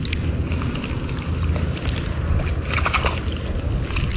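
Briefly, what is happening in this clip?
Shallow floodwater sloshing and splashing as a gill net with fish in it is handled and pulled through it, with scattered knocks.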